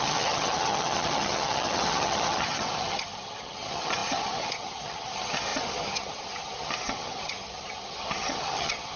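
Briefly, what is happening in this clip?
Semi-automatic flat-surface labeling machine working.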